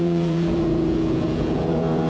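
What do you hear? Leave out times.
2020 Yamaha R6's inline-four on a motorcycle dyno, breathing through a shortened stock muffler with its packing removed and a cat-delete pipe, making its baseline full-throttle pull.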